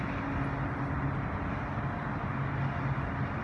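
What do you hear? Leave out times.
A steady low engine drone over a constant wash of outdoor noise.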